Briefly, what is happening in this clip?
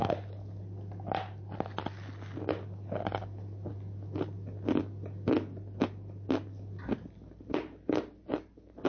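Hard, brittle pieces of edible chalk being bitten and chewed close to the microphone.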